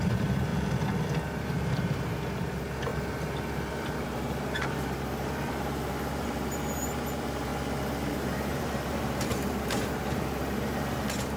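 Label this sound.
tractor engine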